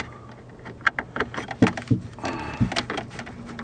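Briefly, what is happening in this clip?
Screwdriver backing out T20 Torx screws inside a car's plastic dashboard. Irregular small clicks and scrapes of the metal bit and the plastic trim come and go throughout.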